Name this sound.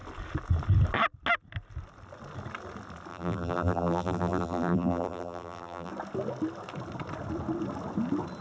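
scuba bubbles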